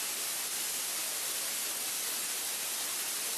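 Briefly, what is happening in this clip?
Waterfall rushing.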